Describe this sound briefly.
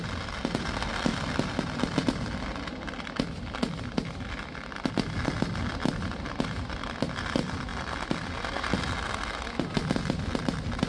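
Kerala temple-festival fireworks (vedikettu) going off in a continuous barrage: a rapid, uneven string of sharp firecracker bangs and shell bursts over a steady crackling din.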